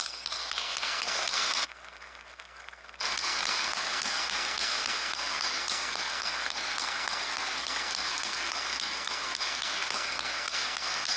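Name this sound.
applause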